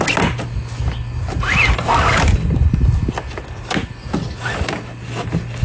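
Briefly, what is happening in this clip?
Bungee cord being pulled and threaded through the plastic deck fittings of a kayak. It makes repeated rasping swishes as the cord slides, with scattered knocks and clicks from the fittings and the hollow plastic hull.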